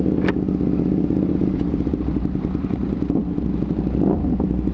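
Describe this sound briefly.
KTM 990 Super Duke's V-twin engine running under way.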